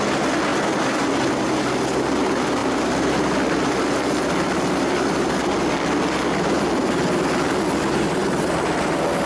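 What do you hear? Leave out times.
Light turbine helicopter hovering and setting down on a helipad, its main rotor and engine running loud and steady.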